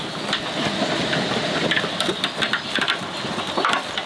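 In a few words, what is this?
dog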